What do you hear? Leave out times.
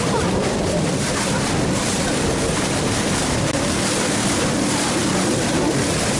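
Small motorboat running fast across choppy sea: a steady rush of engine, wind and water against the hull.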